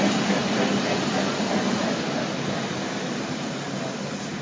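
Historic electric tram on Porto's line 22 running past close by on its rails. The rolling noise is loudest near the start and slowly fades as the car moves on.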